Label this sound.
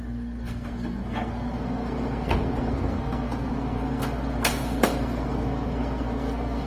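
drill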